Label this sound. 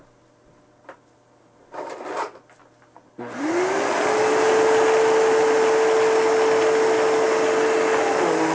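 vacuum cleaner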